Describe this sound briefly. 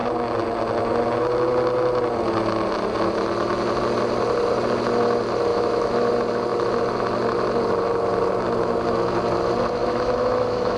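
DJI Phantom quadcopter's electric motors and propellers buzzing steadily, heard from on board the drone.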